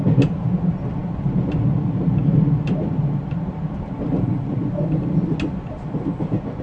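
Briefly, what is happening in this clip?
JR Central Series 383 tilting electric train running along the line, heard from inside its front cab.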